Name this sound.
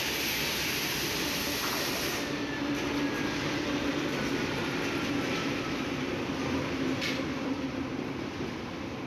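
diesel locomotive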